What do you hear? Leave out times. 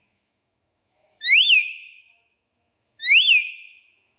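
Black-capped lory calling.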